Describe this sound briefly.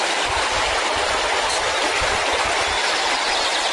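Small river flowing, a steady rush and gurgle of water running over its shallow stony bed.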